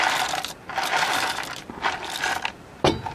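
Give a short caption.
Small metal utensils clinking and scraping as they are taken out of an insulated pouch, with rustling handling throughout.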